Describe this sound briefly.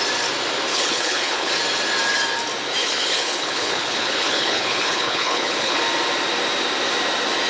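Several EMD GP-series diesel locomotives passing close by under power, engines working with steady rumble and rail noise, and a thin steady squeal from the wheels on the curve.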